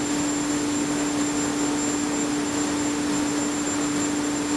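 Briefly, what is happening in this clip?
Heavy construction machinery running steadily: a constant hum with a fainter high tone over an even rushing noise.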